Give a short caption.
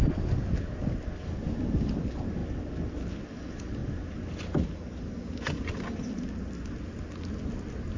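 Wind buffeting the microphone, with a few sharp clicks.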